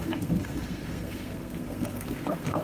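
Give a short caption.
Silicone-coated whisk stirring flour into a wet yogurt batter in a bowl: faint, irregular wet clicks and soft taps of the wires working the mixture.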